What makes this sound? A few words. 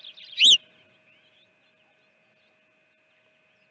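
songbird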